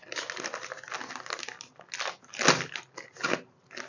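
Plastic cable ties being handled, with continuous crinkling and rustling and a few louder rasps about two to three and a half seconds in.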